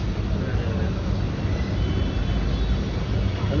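Steady low rumble of vehicle and street noise, with people's voices starting near the end.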